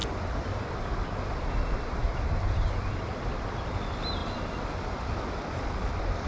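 Steady low rumbling background noise with no clear source, with two quick sharp clicks right at the start and a brief faint high chirp a little past the middle.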